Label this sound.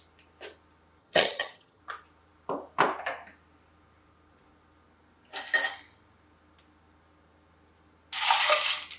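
coffee beans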